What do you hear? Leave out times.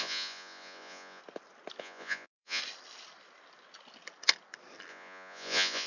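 Spinning rod and reel being cast from the shore: three short swishes from the rod and line, with scattered sharp clicks from the reel.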